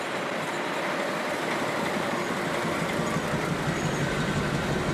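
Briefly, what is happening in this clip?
SU46 diesel locomotive shunting, its engine and running gear making a steady, loud, noisy sound.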